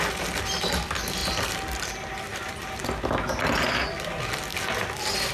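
Clear plastic bags rustling and crinkling, with small plastic camera mounts clicking against each other and the table as they are handled. The loudest rustle comes about three and a half seconds in.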